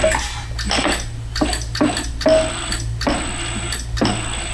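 Light irregular ticks and taps as a sheet-metal panel is handled and positioned against a bead roller's dies, about one every half second to a second, over a low steady hum.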